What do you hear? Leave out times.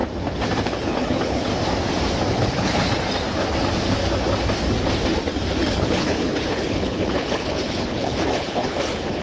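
Freight train hauled by an LDH1250 diesel-hydraulic locomotive, heard riding aboard: a steady rumble of wheels on the rails with clickety-clack over the rail joints.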